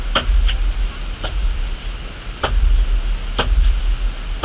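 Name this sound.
woodworking tool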